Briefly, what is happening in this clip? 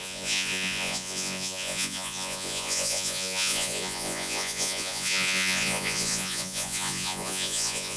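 Homemade hot air engine running and working its water pump: water gushes and splashes in repeated surges over a light mechanical clicking. The pump makes a little noise.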